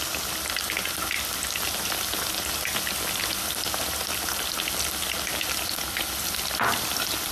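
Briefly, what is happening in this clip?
Battered tilapia fillets frying in hot oil in a pan: a steady sizzle full of small crackles.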